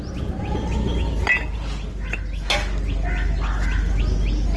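Small birds chirping over and over, with three sharp clinks. The loudest clink comes about one and a half seconds in.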